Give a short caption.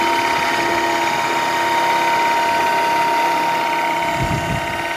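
Radio-controlled scale Bell UH-1 helicopter model running in flight, with a steady high whine from its power unit and rotor.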